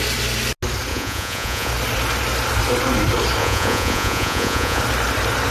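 Marinated chicken pieces sizzling in hot oil in a pan, a steady hiss. Under a second in, the sound cuts out completely for an instant.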